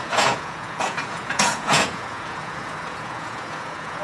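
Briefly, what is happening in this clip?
Metal tongs scraping and clinking against a pan as broccoli is turned over, in several short bursts.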